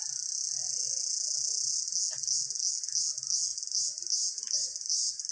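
Indian cicada calling with a loud, high-pitched buzz. The buzz is steady at first, then about one and a half seconds in it breaks into a regular pulsing of two to three pulses a second.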